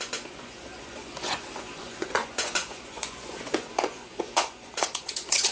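Hands handling a shrink-wrapped cardboard trading-card box just cut open with a knife, making irregular light clicks, taps and plastic crinkles.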